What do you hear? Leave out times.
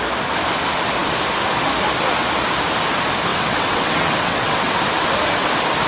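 Steady industrial rushing noise of an aluminium smelting shop, even and unbroken with no distinct knocks.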